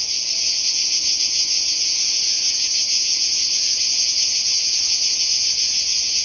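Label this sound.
cicada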